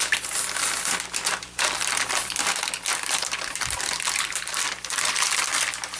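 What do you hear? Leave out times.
A plastic zipper storage bag filled with brine crinkling continuously as hands press it down and work the seal shut.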